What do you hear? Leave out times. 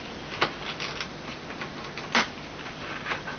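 Light clicks and crackles of doll packaging being handled as its card is taken out.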